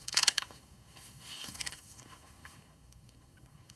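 Paper and card pages of a handmade journal rustling as they are turned by hand: a brief rustle about half a second in, then fainter handling.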